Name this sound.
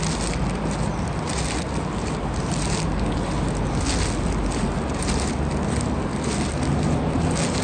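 footsteps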